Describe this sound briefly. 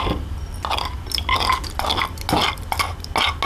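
Dishes and utensils clinking and knocking against each other again and again, with some liquid being poured or splashed in between.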